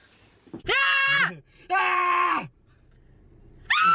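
A woman's voice making two drawn-out, wordless sounds, each under a second long, the second a little lower in pitch.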